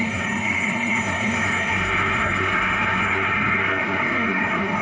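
3DR Solo camera gimbal's motors buzzing with a steady, many-toned electrical whine that starts suddenly as the gimbal tilts the camera downward. This is the abnormal gimbal noise the owner is reporting, a fault that also shows as vibration when the gimbal sits at 0 degrees.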